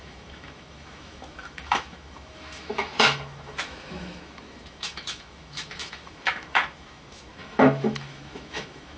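Small hard objects being handled and set down on a hard surface: a scattered series of clicks and knocks, two of them louder, about three seconds in and again near the end.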